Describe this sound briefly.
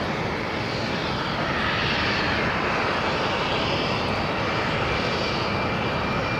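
Boeing 747 freighter's four jet engines at high power as it rolls down the runway.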